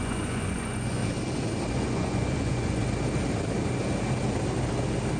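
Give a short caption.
Eurocopter EC135 helicopter running steadily, its rotor and turbine noise carrying a high whine.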